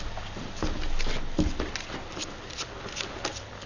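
A few soft knocks as an electric guitar is set down, then a run of light clicks from playing cards being handled.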